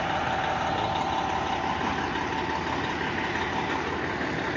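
Fire truck engine idling with a steady rumble.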